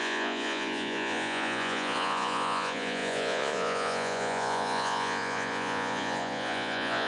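Large RC aerobatic biplane's engine and propeller running in flight. About three and a half seconds in, the engine note sweeps sharply upward in pitch and then holds.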